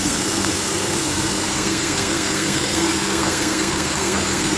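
Grated cassava balls deep-frying in hot cooking oil in an aluminium wok: a steady sizzle and bubbling of the oil.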